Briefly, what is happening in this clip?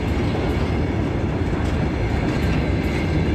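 Freight train of covered hopper wagons rolling past close by: a loud, steady rumble of steel wheels on the rails with scattered clicks and knocks from the rail joints.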